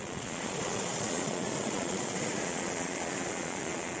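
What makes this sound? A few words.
sea waves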